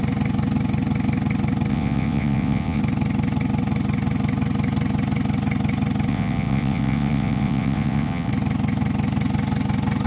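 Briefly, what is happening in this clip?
Isuzu C240 four-cylinder diesel engine idling steadily.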